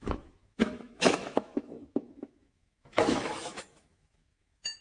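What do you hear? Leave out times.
Honda Accord car parts in a chain reaction: a run of metallic knocks, clinks and thuds as parts tip over and strike one another.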